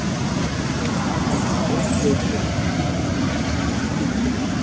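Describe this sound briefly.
Steady background noise, strongest in the low range, with faint murmured voices.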